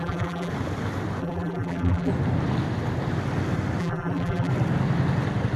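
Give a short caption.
Steady wind and rushing water noise.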